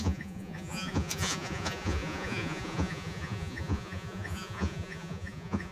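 A car creeping through floodwater, heard from inside the cabin: water swishing against the car, a thump about every second, and a faint quick ticking, about three a second.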